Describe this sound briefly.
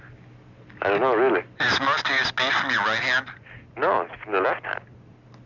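A man's voice over a telephone line on an old cassette recording, in several short separate bursts, with a steady low hum beneath.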